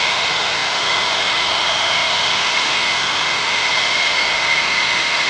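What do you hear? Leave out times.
Antonov An-225's six Progress D-18T turbofan engines running at low taxi power.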